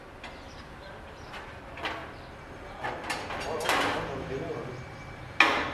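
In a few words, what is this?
rebar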